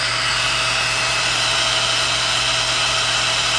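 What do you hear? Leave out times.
Cooling fan of a Deess IPL hair-removal handset spinning up as the device switches on.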